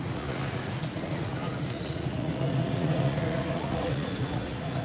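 Steady background rumble and hum, like vehicle traffic, with no distinct strikes or starts.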